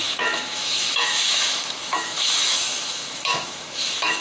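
Wooden spatula stirring cauliflower in a stainless steel pan. It knocks against the pan about five times, each a short tap with a brief metallic ring, over a faint sizzle of the hot liquid in the pan.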